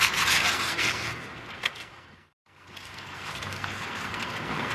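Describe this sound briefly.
Hands rubbing and smearing wet mud and white paint across large boards.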